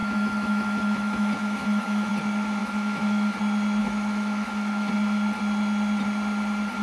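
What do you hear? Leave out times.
Snapmaker 2.0 A150 laser engraver cutting a wooden sheet.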